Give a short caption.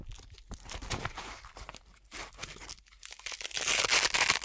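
Velcro hook-and-loop fastener being peeled apart close to the microphone.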